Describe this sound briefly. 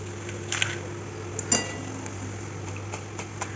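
Scattered light clinks and taps of a wire skimmer and spoon against a steel kadhai and plate as fried pakoras are lifted out and plated, over a steady low hum.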